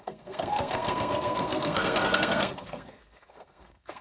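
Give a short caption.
Brother electric sewing machine stitching a seam in three runs with short pauses between them. Its motor pitch climbs each time it speeds up.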